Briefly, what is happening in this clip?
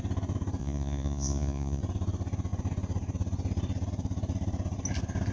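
Steady low drone of a boat engine running on the river, with a few faint high clicks over it.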